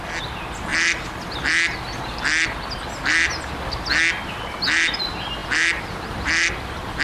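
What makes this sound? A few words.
duck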